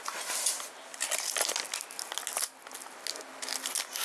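Clear plastic card sleeves and a hard plastic card holder being handled, crinkling with scattered irregular clicks and crackles.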